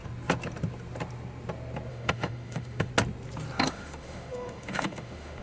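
Plastic wiring-harness connectors being handled and pushed into a Ford Super Duty's body control module: scattered sharp clicks and taps of plastic on plastic, irregular throughout, over a steady low hum.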